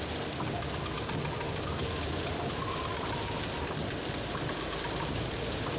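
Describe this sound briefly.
Heavy rain drumming steadily on a moving car's roof and windscreen, heard from inside the cabin over the low rumble of the car on the road.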